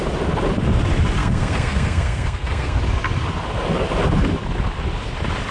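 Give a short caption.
Wind noise on a GoPro's microphone while skiing downhill: a low rumble that rises and falls, over a steady hiss of skis sliding on packed snow.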